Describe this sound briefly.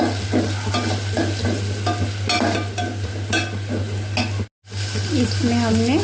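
A steel spoon stirs and scrapes fried onions, garlic and chillies in hot oil in an aluminium pot, clinking against the pot over a steady sizzle.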